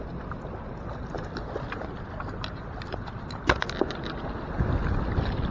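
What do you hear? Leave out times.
Fast river current rushing along a rocky bank.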